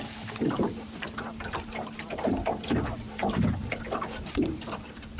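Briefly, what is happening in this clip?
Water sloshing and splashing at the side of a boat as a largemouth bass is held in the water and released, in irregular splashes, over a steady low hum.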